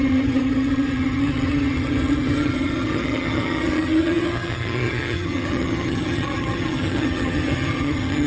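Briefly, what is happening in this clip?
Kawasaki ZX-6RR's inline-four engine running at high revs under load, heard on board over heavy wind rush.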